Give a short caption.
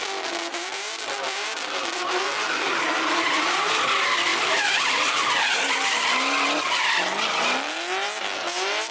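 Drift car engine revving up and down with the throttle as the car slides sideways, tyres squealing continuously on the asphalt.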